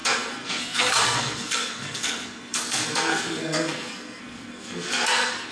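Garage door hardware being worked by hand at the steel door track: a series of sharp metal clinks and rattles as the safety cable and its fittings are attached.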